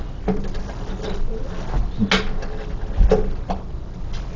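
Handling noises as a framed painting on a wood panel is set on an easel: a few scattered knocks and rustles, the sharpest about two seconds in, with a couple of dull low thumps.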